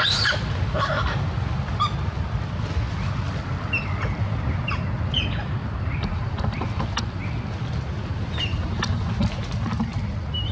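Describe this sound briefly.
Forest ambience.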